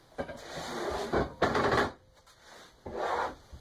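Heavy steel parts, a slewing bearing and a ring gear, scraping and sliding across a wooden workbench top as they are shifted and the bearing is lifted. There are three bursts of scraping, the loudest in the middle.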